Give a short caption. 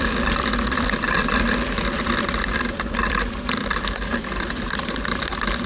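Steady wind rush and rolling noise of a moving bicycle on a handheld camera's microphone, with a deep rumble from the wind on the mic.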